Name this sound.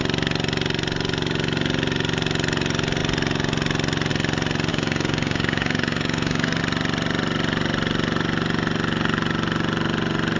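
walking tractor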